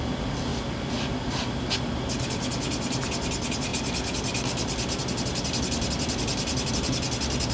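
Wooden edge slicker rubbed back and forth on a dampened leather strap to burnish it: a few separate strokes, then rapid continuous rubbing from about one and a half seconds in.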